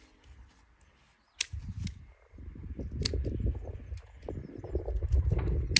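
Hand pruning shears snipping through small tree branches: several sharp snips, with rustling and a low rumble underneath.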